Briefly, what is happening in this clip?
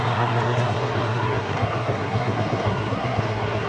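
Scania R500's V8 diesel engine running steadily under way, heard from inside the truck's cab, with road and tyre noise over a low, even hum.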